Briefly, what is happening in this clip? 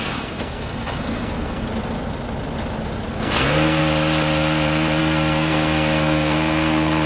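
Chainsaw revved up in short bursts several times.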